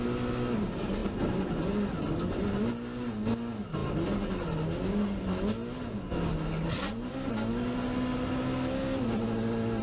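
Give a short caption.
Citroën C2 R2 Max rally car's 1.6-litre four-cylinder engine at racing revs, heard from inside the cockpit. It holds high, steady revs along the straights, and its pitch drops and climbs again several times as the driver lifts and shifts gears for corners, over continuous tyre and road noise.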